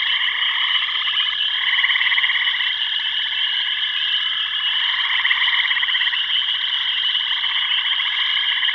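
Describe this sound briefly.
Frog chorus.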